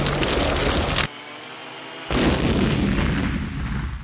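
Explosions from drone strikes: heavy rumbling blast noise with crackle, broken about a second in by a short quieter lull with a faint steady hum, then another loud rumbling blast.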